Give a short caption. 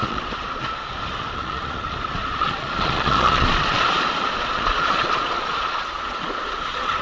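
Water rushing and splashing under a rider sliding down an open water slide: a steady wash of running water that swells louder on the bends. It ends with the splash-down into the pool.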